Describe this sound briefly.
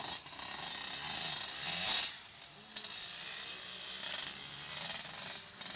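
Two-stroke KTM dirt bike run hard on loose sand, its engine note rising and falling with the throttle in loud surges.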